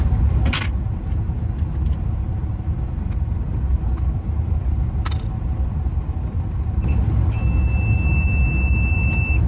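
Non-contact voltage tester giving one steady high beep for about two seconds near the end, sensing a live wire in the switch box. Under it is a steady low rumble, and two sharp clicks come earlier, at about one second and four and a half seconds in.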